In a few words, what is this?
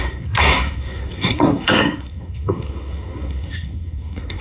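hammer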